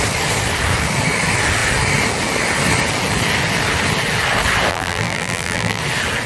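Handheld electric rotary sander with an 80-grit disc running steadily against a concrete floor, grinding down the raised ridge of polyurethane sealant over an expansion joint to level it. Near the end the motor is switched off and winds down with a falling whine.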